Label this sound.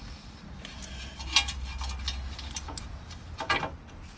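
brake shoe pins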